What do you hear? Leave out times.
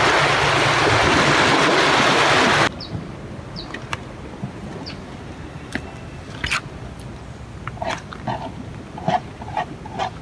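Small sea waves lapping and washing on a rocky shore.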